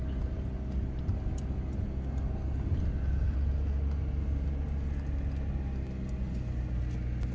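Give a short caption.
Renault Master campervan driving along a winding road: a steady low engine and road rumble.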